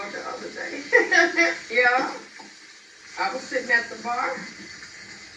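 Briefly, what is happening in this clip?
Speech played through a television's speaker, in bursts with short pauses.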